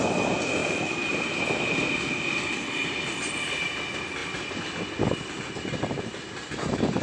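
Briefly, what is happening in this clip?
A 3ES5K "Ermak" electric locomotive and its heavy freight train passing fast.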